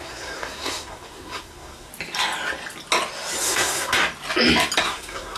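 Chopsticks clicking and scraping against a ceramic plate, a run of sharp taps that grows busier in the second half, with close-up chewing sounds.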